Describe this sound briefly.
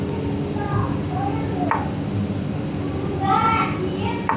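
Chess app move sound.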